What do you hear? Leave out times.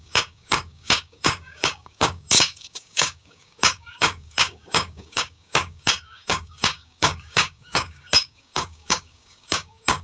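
Hand hammer striking a red-hot steel bar on an anvil, forging it flat.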